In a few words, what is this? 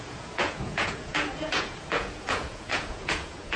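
footsteps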